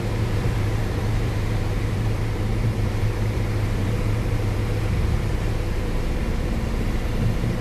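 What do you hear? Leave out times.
Piper PA-28 Archer 180's four-cylinder Lycoming engine and propeller droning steadily in flight.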